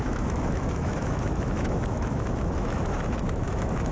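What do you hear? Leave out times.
Suzuki Bandit 1200 motorcycle at motorway speed in rain: a loud, steady rush of wind on the microphone over wet-road and riding noise, spattered with small ticks of raindrops hitting the camera.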